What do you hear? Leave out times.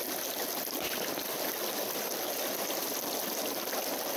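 Shallow rocky creek running steadily over stones.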